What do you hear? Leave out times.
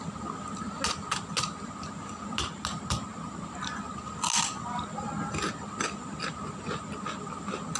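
Crisp fried kerupuk crackers being bitten and chewed close to the microphone.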